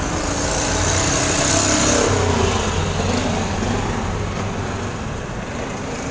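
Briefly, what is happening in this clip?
A road vehicle passing by.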